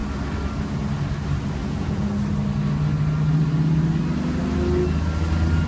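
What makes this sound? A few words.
car engine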